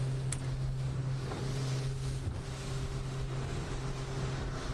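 Fishing boat's engine running steadily under way, a low, even drone, with wind on the microphone and water rushing past.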